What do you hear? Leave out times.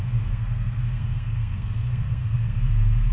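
Car engine and road noise heard from inside the cabin, a steady low rumble while driving.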